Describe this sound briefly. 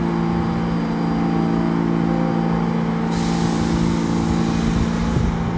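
R46 subway train leaving the station.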